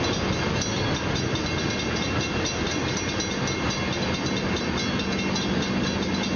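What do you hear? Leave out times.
Pere Marquette 1225's train of steel-wheeled cars rolling through a grade crossing, wheels clattering over the crossing.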